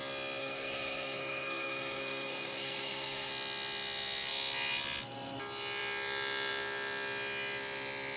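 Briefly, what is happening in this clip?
Table saw spinning a dado stack, running steadily as plywood panels are fed through to cut rabbets along their edges.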